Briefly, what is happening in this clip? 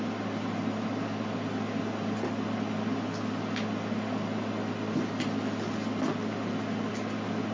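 A steady low hum with a few light taps and rustles scattered through it as folded paper pieces are handled and tucked into one another.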